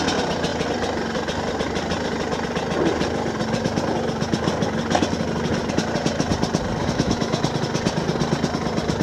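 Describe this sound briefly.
Enduro motorcycle engine running as the bike picks its way over a rocky trail, with scattered knocks and clatter from the bike striking rocks.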